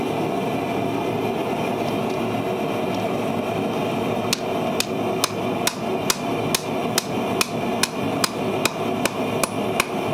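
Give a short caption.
Hammer blows on a red-hot piece of farrier's rasp lying on an anvil.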